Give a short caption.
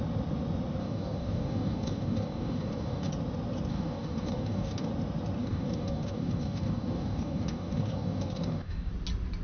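Light metallic clinks and jangles of bolts and a small hand tool against the metal side plate and rail of a 3D-printer bed frame as its bolts are snugged up.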